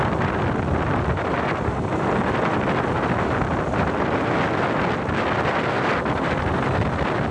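Loud, steady wind rushing over the microphone of a camera on a moving vehicle, mixed with road and vehicle noise.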